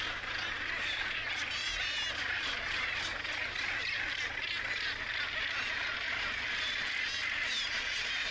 Bempton, UK - Gannet colony soundscape ...
Gannet colony soundscape ... RSPB Bempton Cliffs ... gannet calls and flight calls ... kittiwake calls ... lavalier mics in parabolic reflector ... warm ... sunny morning ...
Bridlington, UK, 22 July 2016